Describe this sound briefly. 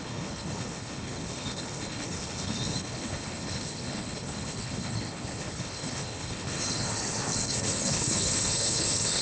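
Radio-controlled Bell 206 JetRanger scale model helicopter flying past.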